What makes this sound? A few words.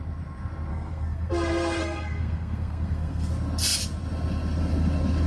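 freight train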